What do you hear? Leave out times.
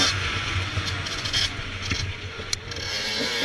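Dirt bike engine revving up and down while riding a dirt trail.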